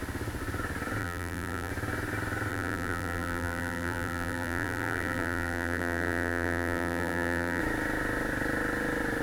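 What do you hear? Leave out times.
Honda XR250 dirt bike's air-cooled single-cylinder four-stroke engine running as it rides over rough grassy ground.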